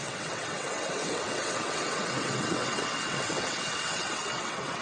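Helicopter's turbine engine running on the ground: a steady, loud rush of noise with a faint high whine held throughout.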